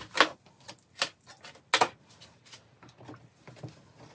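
Sharp clicks and light knocks as the alligator clips of an electrolysis rust-removal setup are unclipped and the knife is handled in its plastic tub of water. The loudest knocks come near the start and about two seconds in, with a cluster near the end.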